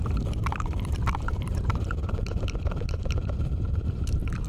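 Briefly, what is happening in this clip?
ASMR 'helicopter' trigger: a close microphone rubbed and swirled by hand, giving a loud, continuous low rumbling whoosh with scratchy scraping over it.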